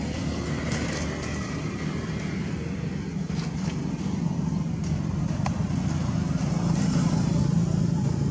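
Steady low background rumble with hiss, getting slightly louder near the end, with a few faint clicks.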